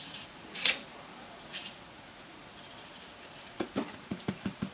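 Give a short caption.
Egg and milk being beaten in a glass bowl: three runs of fast, even strokes against the glass, with short pauses between.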